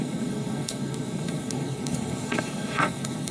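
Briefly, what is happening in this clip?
Small sharp clicks and ticks of fingers working a flex-cable connector on an opened iPad mini, as the digitizer cable is pressed into its socket on the logic board.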